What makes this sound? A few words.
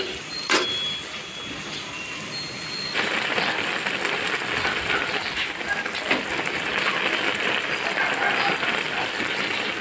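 sizzling wok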